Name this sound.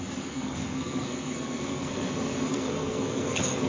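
truck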